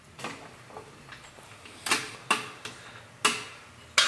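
Sharp clicks and clunks, about five of them with the last two the loudest, as a floor jack is let down and the Mercedes W126's front suspension drops, the control arm lowering onto the air bag.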